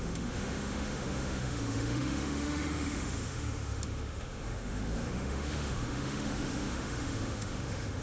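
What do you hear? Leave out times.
VW Käfer buggy's engine driving hard off-road, its pitch rising and falling again and again as it revs up and eases off, over a steady noise of tyres and wind, with a few sharp knocks from the buggy.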